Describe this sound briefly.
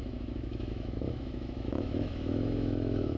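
Husqvarna Nuda 900R's parallel-twin engine running and pulling away, its revs climbing in three bursts of acceleration.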